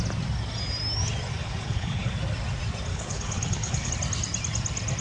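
Wind buffeting the microphone, a steady low rumble. A short rising whistle sounds about a second in, and a high, rapid trill comes in about three seconds in.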